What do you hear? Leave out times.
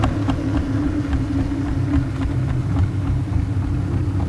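OO gauge model trains running on the layout: a steady low motor hum and rumble, with wheels clicking over the rail joints.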